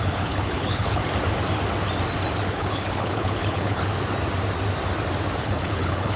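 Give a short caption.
Steady rush of a river in flood, swollen and muddy.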